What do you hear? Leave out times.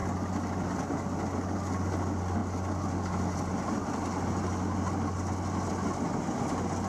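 Kubota DC-70 Plus combine harvester running under load in a rice paddy.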